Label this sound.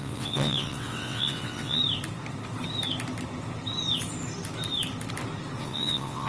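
bird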